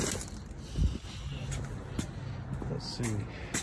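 Handling noise: a few light knocks and rustles as items are moved and set down, over a low steady hum.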